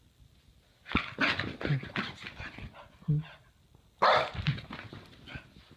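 Boston terrier barking: a quick run of short barks about half a second in, then its loudest bark about three and a half seconds in, followed by a few softer ones. These are play barks, given from a play bow to invite play.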